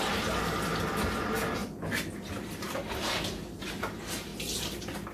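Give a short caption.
Tap water running into a sink as linen pants are wetted before dyeing.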